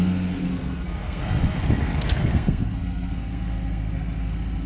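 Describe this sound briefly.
Chevy Silverado's 5.3 V8, fitted with a cam and long-tube headers, starting up on the first start after a collapsed valve lifter was replaced.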